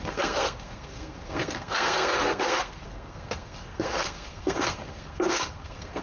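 Steel spatula scraping across wet adhesive, pressing and smoothing reinforcing mesh on a window reveal. About six short rasping strokes, the longest about two seconds in.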